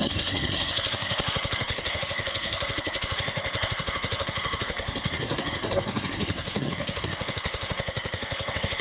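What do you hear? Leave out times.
Piaggio MP3 400 scooter's water-cooled four-stroke single-cylinder engine idling steadily.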